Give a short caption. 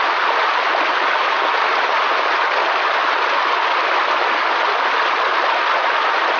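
Small woodland stream running over rocks in a shallow cascade: a steady, unbroken rush and splash of water.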